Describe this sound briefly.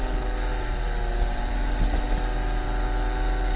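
Paramotor engine and propeller running in flight.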